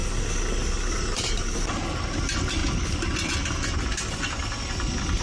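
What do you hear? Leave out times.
Steady low rumble under clanks of a stainless steel steamer pot and its insert being handled.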